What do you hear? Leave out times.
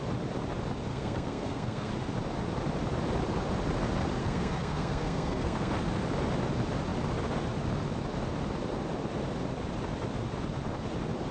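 Honda CBR600F3 inline-four sport bike riding at speed: a loud, steady rush of wind over the microphone with the engine running underneath.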